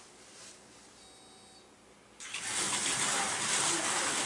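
Low room noise, then about two and a half seconds in, 1/43-scale Artin slot cars set off around the track: a sudden, steady, loud whirring hiss from their small electric motors running on the rails.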